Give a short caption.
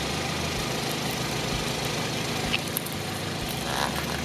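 Car engine running at low speed as a tyre rolls slowly over a row of toy fruits, with a few sharp clicks and cracks as they are squashed.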